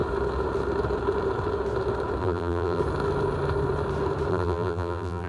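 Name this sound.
camping stove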